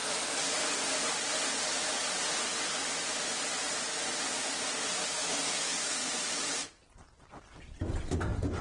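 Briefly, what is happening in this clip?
Garden hose spray nozzle spraying water onto a silkscreen in a metal washout booth, washing out the unexposed photo emulsion to reveal the design.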